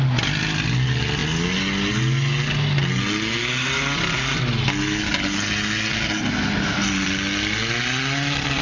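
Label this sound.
truck engine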